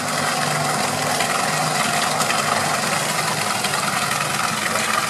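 Off-road vehicle engine idling steadily.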